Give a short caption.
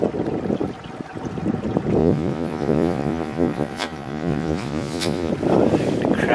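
Yamaha outboard motor on a small aluminium boat running steadily under way, a constant hum, with gusts of wind buffeting the microphone.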